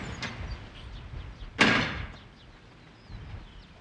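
A door slams about two seconds in and the bang dies away over half a second, following the fading tail of a louder crash at the start. Birds chirp faintly throughout.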